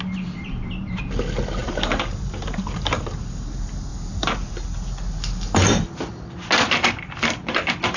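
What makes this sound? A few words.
chainsaw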